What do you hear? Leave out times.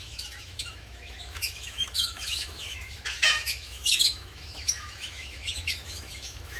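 A flock of masked lovebirds (wild-type green) chattering, with many shrill, high chirps and squeaky calls in overlapping bursts.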